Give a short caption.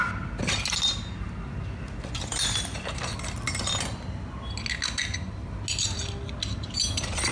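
Miniature toy kitchenware clinking as the small pieces are handled and set down.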